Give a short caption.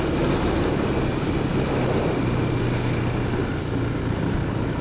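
Motorcycle engine running under way on a mountain road, its pitch drifting up and down with the throttle, with wind rushing over the microphone.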